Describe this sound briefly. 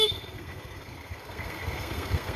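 Engine and road rumble of a moving motor vehicle.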